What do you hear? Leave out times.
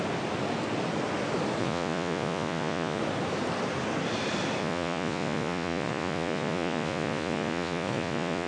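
Water pouring down a concrete dam spillway: a steady rush of churning, foaming white water.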